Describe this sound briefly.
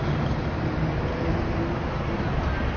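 Steady street traffic noise: cars and engines running, with a low engine hum held through it.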